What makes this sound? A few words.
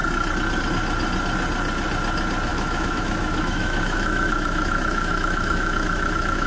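truck engine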